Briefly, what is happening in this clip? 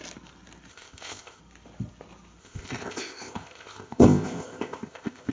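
Kittens scampering and wrestling over a person's clothes and a hardwood floor: fabric rustling, claw scratches and soft scuffs.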